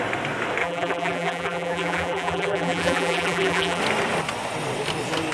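Model train running on its track: a steady motor hum with a run of small, evenly spaced clicks from the wheels on the rails.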